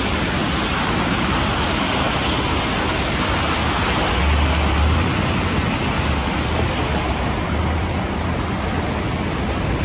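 Steady hiss of street and traffic noise on a wet, slushy road around a city transit bus idling at a stop, with low rumbles about four and a half seconds in and again a little later.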